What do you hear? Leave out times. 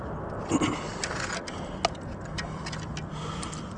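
Scattered light clicks and rattles at an uneven pace, over a steady low hum.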